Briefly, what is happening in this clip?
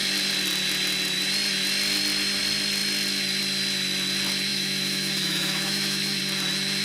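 Spider 450 quadcopter's brushless motors and propellers, heard from its onboard Mobius camera, humming steadily with a high whine over the buzz.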